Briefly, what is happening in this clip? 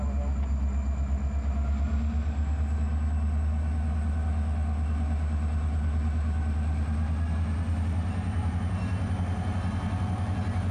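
Diesel freight locomotives working hard as they pull a train slowly along, the engines' pitch rising and falling with the throttle, over a high whine that climbs, drops and climbs again.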